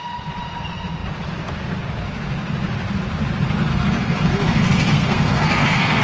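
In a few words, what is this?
steam locomotive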